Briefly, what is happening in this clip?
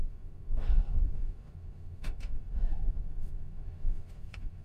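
Hand work on a tractor.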